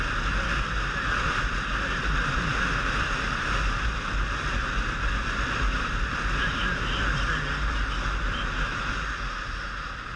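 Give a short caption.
Wind rushing over a helmet-mounted camera on a moving touring motorcycle, with the engine and road noise running underneath.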